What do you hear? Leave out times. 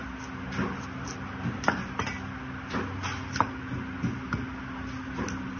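A cleaver chopping and shaving the husk off a young coconut on a wooden chopping block: about ten sharp, irregular strikes.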